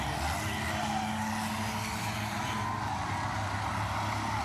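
Engines of several short-track race cars running together as the pack passes close by, a steady blend of engine notes.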